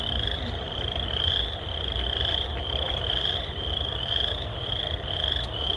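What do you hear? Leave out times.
A chorus of frogs calling steadily at the water's edge.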